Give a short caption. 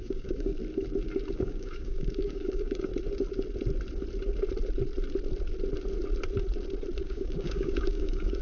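Underwater sound picked up by a camera on a coral reef: a muffled, steady water noise with a low hum beneath it and scattered small clicks and crackles.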